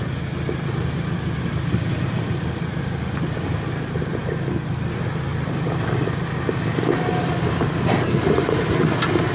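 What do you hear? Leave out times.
Toyota Land Cruiser 80-series engine running at low revs as the 4x4 crawls down a rocky track, growing steadily louder as it approaches, with stones crunching and clicking under the tyres.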